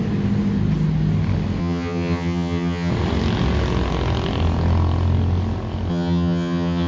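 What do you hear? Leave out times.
Street traffic with jeepney diesel engines and motorcycles running and passing close by, their engine pitch rising and falling as they go.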